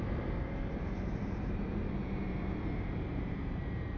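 Kawasaki Ninja 300 motorcycle's parallel-twin engine running at a steady cruise, with heavy wind rumble on the microphone from riding.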